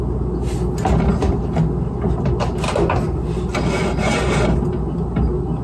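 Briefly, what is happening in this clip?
Cookware handled on a stovetop.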